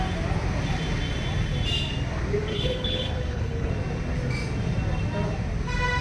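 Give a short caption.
Indistinct voices over a steady low rumble.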